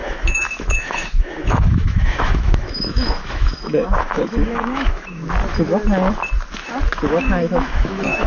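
Other hikers' voices talking close by, several people in conversation, with a brief low rumble about two seconds in.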